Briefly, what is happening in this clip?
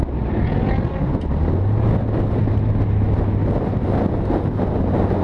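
Drift car's engine run hard through a lap.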